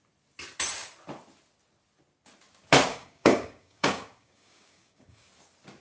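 A hand slapping a kitchen countertop: one loud slap about half a second in, then three more in quick succession about two and a half seconds in.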